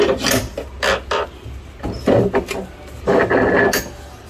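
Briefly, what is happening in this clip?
Metal clunks and knocks of a steel bench vise being worked to press a ball bearing into a hole in a PVC plate: a dozen or so sharp knocks, uneven in spacing.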